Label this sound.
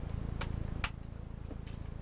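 laptop case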